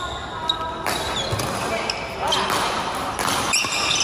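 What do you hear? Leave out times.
Badminton doubles rally in a large, echoing hall: sharp racket-on-shuttlecock hits and shoes squeaking on the court floor.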